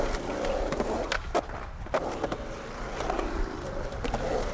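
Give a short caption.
Skateboard wheels rolling over the concrete of a skatepark bowl, with sharp clacks now and then as the board and trucks strike the surface.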